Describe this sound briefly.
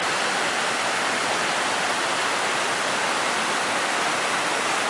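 Steady rush of water flowing in a shallow stream, an even, unbroken hiss of running water.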